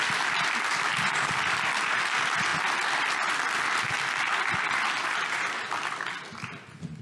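Audience applauding, dying away over the last two seconds or so.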